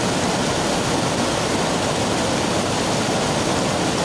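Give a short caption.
Steady rush of stream water cascading over a sloping rock slab, unbroken throughout.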